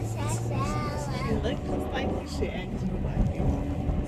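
Voices inside a moving minivan: a young child's high-pitched voice and brief adult talk over the steady low rumble of the road.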